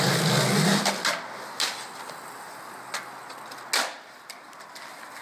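Skateboard wheels rolling loudly over hard ground for about a second and a half, with a few clacks, then one sharp slap as the board lands off a drop about three and a half seconds in, followed by quieter rolling and light ticks.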